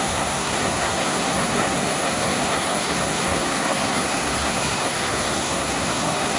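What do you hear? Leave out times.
Small mountain stream rushing and splashing over boulders in little cascades, a steady water sound.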